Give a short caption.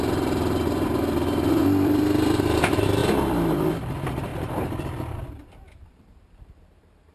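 Yamaha Banshee's two-stroke parallel-twin engine, running on a Trinity 2-1 single-carburettor conversion, revving up and down as the quad is ridden.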